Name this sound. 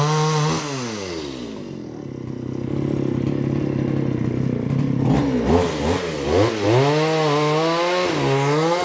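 chainsaw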